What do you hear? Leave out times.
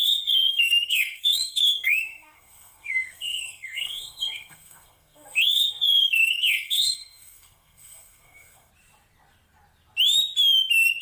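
Female Oriental magpie-robin (kacer poci) calling the male.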